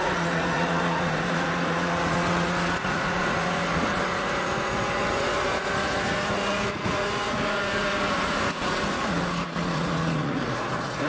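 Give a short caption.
Classic Mini race car's four-cylinder engine running hard, heard from inside the cabin.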